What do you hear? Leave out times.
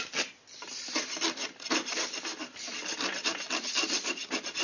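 A flat file rasping in repeated strokes across a horse's hoof and the cut-off ends of the soft screws holding the shoe, filing them back flush. There are a couple of short pauses between runs of strokes.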